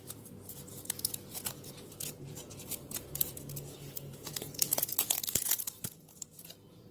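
Fresh pandan leaves being crumpled and torn by hand: a run of sharp crackles and snaps of splitting leaf fibre, busiest from about four and a half to six seconds in.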